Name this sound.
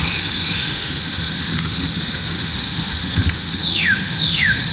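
ambience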